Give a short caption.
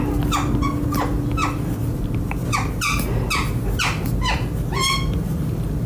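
A stylus squeaking and tapping on a tablet's glass screen as words are handwritten: a quick run of short strokes, each sliding down in pitch, with brief pauses between letters.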